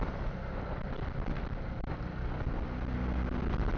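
Motorcycle engine running at low road speed, with wind rumbling on the microphone and road noise.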